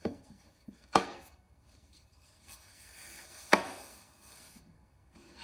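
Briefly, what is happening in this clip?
Plywood panels being handled and set down on a wooden workbench: a series of sharp wooden knocks and clatters.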